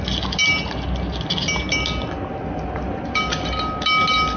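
Labradoodle puppy eating dry kibble from a stainless steel bowl: irregular metallic clinks against the bowl, several leaving a short ringing tone, the loudest right at the start, about half a second in and about three and a half seconds in.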